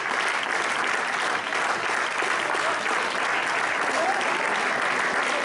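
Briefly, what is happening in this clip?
Audience applauding steadily: dense, continuous clapping at a constant level.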